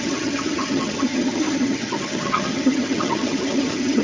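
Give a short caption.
Cordless drill running steadily under load, its stepped bit widening a hole through the wooden side of an oud's body, with small irregular ticks as the bit cuts.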